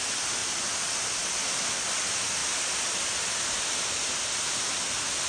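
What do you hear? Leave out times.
Steady rush of water from a thin waterfall plunging into a pool in a rock gorge.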